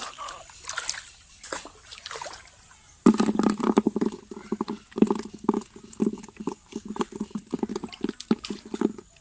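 Shallow, muddy pond water splashing and sloshing as hands feel through it for small fish. About three seconds in, it turns into a louder, dense run of close, quick sloshes and knocks.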